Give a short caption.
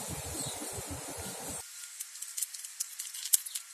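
Outdoor background noise.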